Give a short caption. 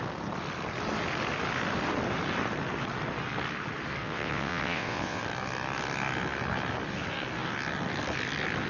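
Several enduro motorcycles running across sand dunes: an overlapping engine drone that keeps rising and falling in pitch as the bikes rev.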